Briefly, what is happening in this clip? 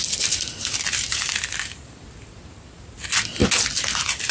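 Small zip-lock plastic bags of round diamond painting drills crinkling as they are handled, in short irregular bursts with quiet gaps between.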